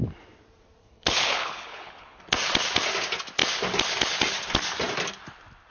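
BinTac T9 .357/9mm big-bore semi-auto PCP air pistol firing: a single shot about half a second in, then a quick string of shots fired as fast as the trigger can be pulled, ending about four and a half seconds in.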